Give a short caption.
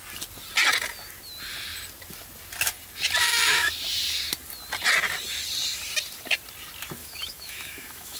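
Vultures squabbling at a carcass: a series of short, hoarse hisses and rasps with a few scattered clicks.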